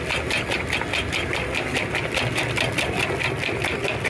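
Rapid, even metallic clicking, about five strokes a second, of a metal cooking utensil striking metal at an omelette griddle, over a steady hum of street traffic.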